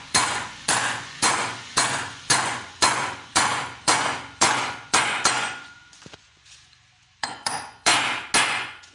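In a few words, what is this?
hammer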